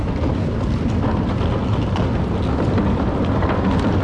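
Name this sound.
rolling suitcase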